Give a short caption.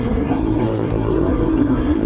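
Minibike's small petrol engine running as the bikes ride along, its pitch rising and falling with the throttle.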